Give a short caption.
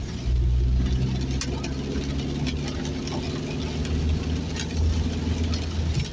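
Inside a car driving on a wet road in the rain: a steady low hum of engine and tyres, with scattered raindrops tapping irregularly on the windscreen and roof.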